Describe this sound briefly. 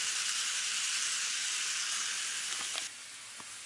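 N-gauge model trains running on sectional track: a steady hiss of wheels and motors, with a few light clicks over rail joints and turnouts.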